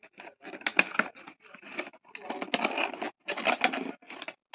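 Cardboard boxes being handled and pulled apart: irregular rustling and scraping of cardboard, with a few sharp knocks, the loudest about a second in.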